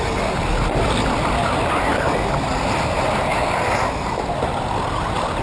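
Electric 1/8-scale off-road RC buggies running on the dirt track, a steady rushing noise of tyres and drivetrains, with a sharp click about half a second in.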